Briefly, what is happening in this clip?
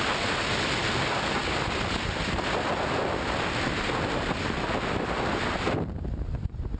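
Loud, steady wind rush on a helmet-mounted camera as a motorcycle rides at highway speed.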